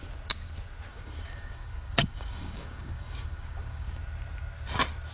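Spade blades chopping into sandy forest soil: sharp strikes, two a couple of seconds apart, then a quicker run of them near the end.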